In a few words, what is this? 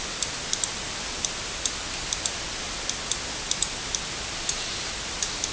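computer mouse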